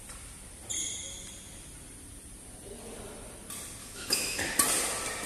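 Badminton rally: rackets striking the shuttlecock, with two sharp cracks about half a second apart late on, the loudest sounds. A sudden high squeak about half a second in is typical of court shoes on the floor.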